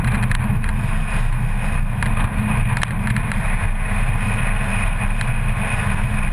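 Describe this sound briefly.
Car engine running steadily while driving on a sandy dirt track, heard from the bonnet with wind and road noise over it and a few brief knocks from bumps.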